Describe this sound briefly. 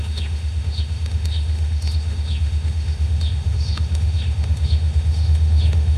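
Diesel locomotive approaching along the track: a low engine rumble growing steadily louder.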